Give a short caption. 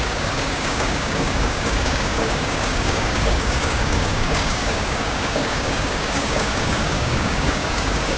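Steady rain falling, an even hiss with scattered sharp ticks of single drops striking.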